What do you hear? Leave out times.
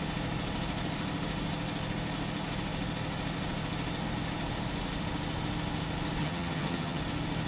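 Semi-truck's diesel engine and road noise heard from inside the cab.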